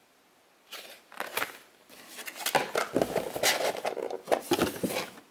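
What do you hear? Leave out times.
Clear moulded plastic packaging tray crinkling and crackling as it is handled and lifted out of a cardboard box, in three bursts with a short pause before the last.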